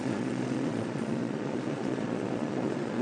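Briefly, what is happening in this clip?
A fishing boat's engine running at a steady drone under way, with wind and water rushing past.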